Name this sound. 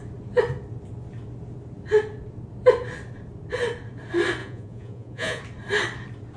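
crying woman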